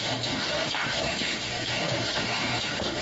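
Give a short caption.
Wooden spoon stirring a thick, milky mixture in a plastic bowl, with light, irregular clicks and taps as the spoon knocks against the bowl.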